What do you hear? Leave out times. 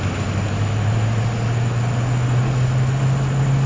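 A GE AC4400CW diesel locomotive approaching with its 16-cylinder engine droning.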